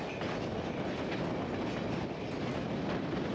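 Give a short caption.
White Pass narrow-gauge passenger train running along the track: a steady rumble of wheels on rails, with faint brief higher squeaks now and then.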